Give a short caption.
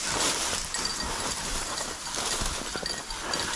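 Tall, dry grass and goldenrod stalks rustling and crackling as they are pushed through on foot, with irregular footfalls and stems snapping against legs and clothing.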